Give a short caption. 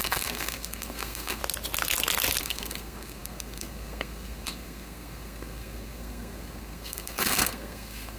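Soft crinkling and crackling of clear plastic candy wrappers being handled.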